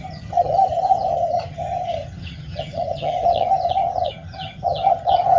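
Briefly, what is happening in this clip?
Caged spotted dove, a decoy bird, cooing over and over in short multi-note phrases with brief gaps between them.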